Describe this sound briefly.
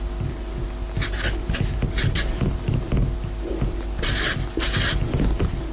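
Felt-tip marker writing digits in quick, short, irregular strokes, each stroke a brief scratch, over a steady low hum.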